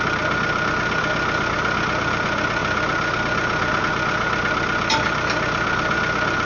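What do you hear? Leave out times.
Steady vehicle engine idling drone with a strong high whine.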